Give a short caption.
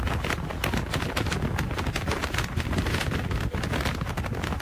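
Wind and road noise on a phone microphone: a steady low rumble with dense crackling.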